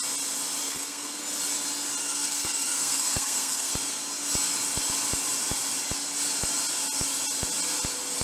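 A wooden board slid by hand across a table saw's metal top along the rip fence, a soft rubbing with a dozen or so faint light knocks, over a steady background hiss.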